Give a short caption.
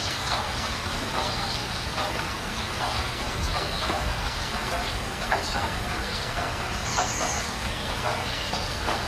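Night-time chorus of calling insects.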